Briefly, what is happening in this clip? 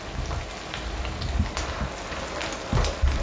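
Hot oil sizzling in a frying pan as raw minced-meat kababs are lowered into it: a steady hiss with scattered crackling pops.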